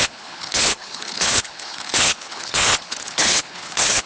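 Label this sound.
desoldering gun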